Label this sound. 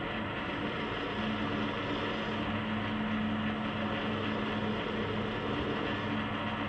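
lathe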